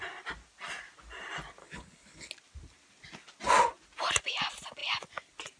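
A girl's breathy whispering and breathing close to the phone's microphone, in short irregular puffs, the loudest about two-thirds of the way through, with a few low bumps from the phone being handled.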